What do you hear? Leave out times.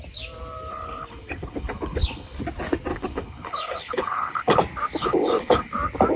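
Domestic chickens clucking.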